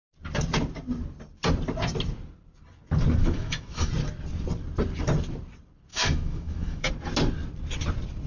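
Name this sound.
door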